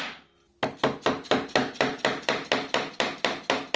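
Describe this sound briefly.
Hammer blows on a wood chisel driven into a joint between wooden parts to split apart pieces stuck together by their finish. A few spaced strikes.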